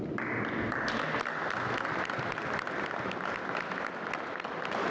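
Audience applause, starting about half a second in, a dense patter of many hands with sharp single claps standing out.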